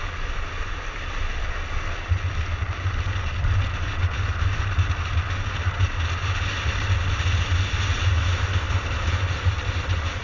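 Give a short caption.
Wind buffeting a helmet-mounted camera as a drift trike coasts fast downhill, a heavy rumble that comes and goes in gusts.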